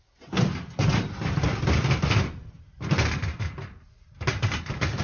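Aluminium ATV loading ramp dragged out of a pickup bed over the other ramp, scraping and rattling metal on metal in three bouts.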